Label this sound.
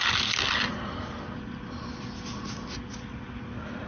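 coins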